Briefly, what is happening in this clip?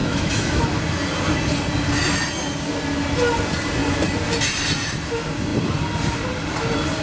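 Loaded coal hopper cars of a CSX freight train rolling past on steel wheels: a steady rumble with repeated clacks as the wheels cross rail joints.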